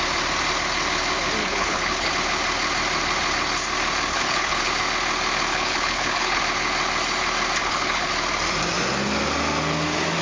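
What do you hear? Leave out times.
Rear-loader garbage truck's diesel engine running steadily.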